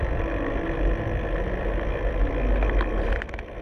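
DJI Phantom quadcopter's motors and propellers running close to the camera: a loud, steady whirring with a heavy rush of air on the microphone. A few clicks and knocks come near the end as the sound drops slightly.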